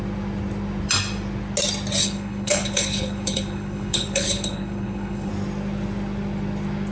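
Crockery and cutlery clinking: about eight sharp clinks, some with a short ring, in the first half, over a steady low hum.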